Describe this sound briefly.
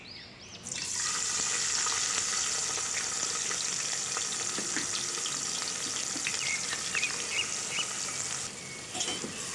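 Sliced onions frying in hot oil in an aluminium pressure cooker.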